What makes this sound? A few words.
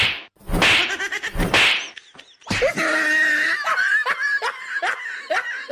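laughter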